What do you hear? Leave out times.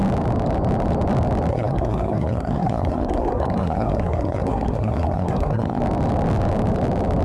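Steady wind, tyre and engine noise of a Mercedes-Benz C63 AMG cruising at about 200 km/h, heard from inside the car.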